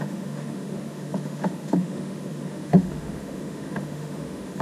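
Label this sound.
kayak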